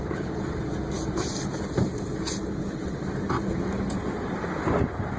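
Vehicle engine running low and steady, heard from inside the cab, with a few faint knocks.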